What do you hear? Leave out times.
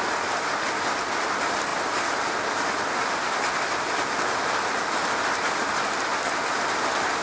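Steady rain falling on a garage roof: a dense, even patter of drops at a constant level.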